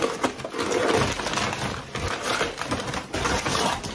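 Continuous crackling and crinkling of packaging as a ceramic plant pot is unwrapped and turned over by hand.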